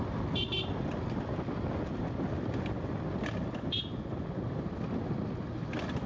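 Motorcycle engine rumble under heavy wind noise on an action camera's microphone while riding a dirt track, with two brief high chirps about a second in and about four seconds in.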